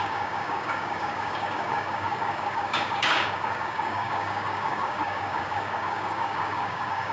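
Batter-coated mango pakoras deep-frying in hot oil, a steady sizzle with a few sharp pops, the loudest about three seconds in.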